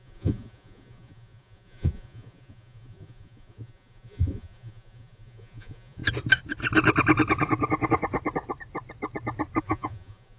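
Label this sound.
owl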